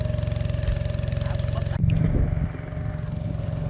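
Small wooden boat's engine running steadily under way. About two seconds in the sound changes abruptly, and uneven low rumbling like wind on the microphone joins the engine after that.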